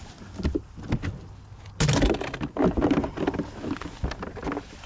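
Knocks and thumps of handling in a small fishing boat: one loud thud about two seconds in, followed by a run of lighter knocks.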